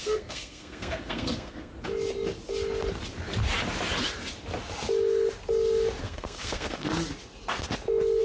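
Mobile phone on speaker playing the ringback tone of an outgoing call that is not yet answered: three double rings about three seconds apart, in the Indian double-ring pattern.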